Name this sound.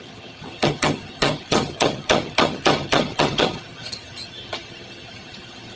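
hammer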